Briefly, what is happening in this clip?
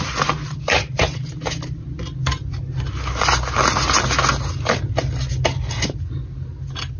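Paper banknotes rustling and crinkling as they are handled and laid into a money tray.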